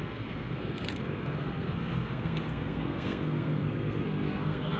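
Steady low engine drone from a motor running nearby, with two faint clicks, about a second in and a little after three seconds.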